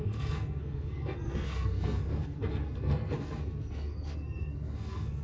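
Steady low engine and road noise inside a moving vehicle's cabin, with faint light rattles over it.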